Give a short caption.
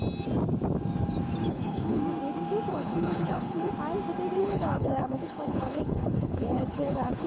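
Traffic noise heard from a moving vehicle on a town road.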